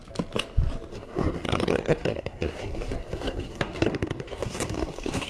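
Hands prying and pulling at the glued flaps of a kraft-paper-covered cardboard box: irregular paper rustling, scraping and small sharp clicks. The flap is hot-glued shut and doesn't give.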